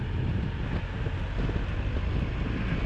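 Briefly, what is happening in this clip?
Motorcycle engine running steadily at road speed, with wind rushing over the microphone.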